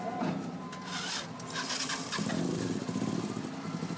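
Motor vehicle engine running, with a short louder surge of pulsing engine sound about two and a half seconds in; a sharp click and some rustling handling noise come earlier.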